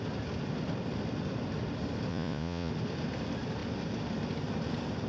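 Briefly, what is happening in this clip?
Combine harvester running while reaping rice, its diesel engine and cutting and threshing machinery giving a loud, steady mechanical noise that does not change.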